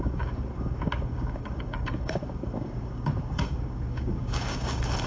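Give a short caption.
Small plastic clicks and snaps of Gateron Milky Yellow mechanical keyboard switches being handled and pressed into a GK64X hot-swap board.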